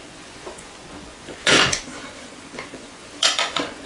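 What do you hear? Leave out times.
Metal Hercules tyre levers clinking against each other and the scooter wheel's rim while a solid rubber tyre is levered onto it. The clinks are sharp and irregular, some coming in quick groups of two or three.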